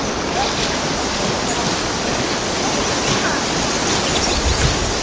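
Steady hiss of wind in the woodland, with low rumbling of wind on the microphone starting near the end.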